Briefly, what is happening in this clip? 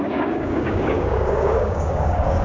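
Military fighter jet flying overhead.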